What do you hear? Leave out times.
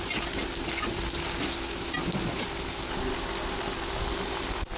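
Onion fritters deep-frying in hot oil in a small wok give a steady sizzle. A perforated steel slotted spoon clicks lightly against the pan a few times as the fritters are turned and lifted.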